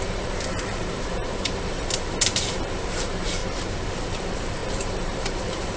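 Paper wrapper crinkling and rustling as it is pulled by hand off a roll of fish paper: scattered short, scratchy crackles, the loudest about two seconds in.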